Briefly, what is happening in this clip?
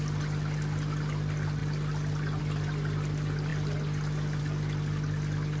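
Water splashing and trickling steadily into a garden koi pond, with a steady low hum underneath.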